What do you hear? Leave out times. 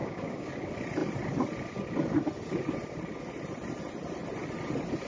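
Argo Bromo Anggrek express train running at speed, a steady rumble of wheels on rail with occasional clicks.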